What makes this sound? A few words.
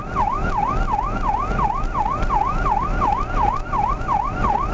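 siren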